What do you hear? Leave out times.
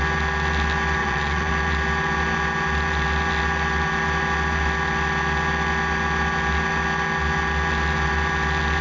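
Multirotor drone's electric motors and propellers whirring steadily, heard from the drone's own onboard camera as a blend of several steady high pitched tones. A low wind rumble on the microphone rises and falls underneath.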